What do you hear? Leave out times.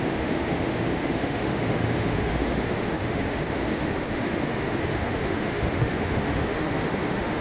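Steady rain falling on garden plants and a wet deck.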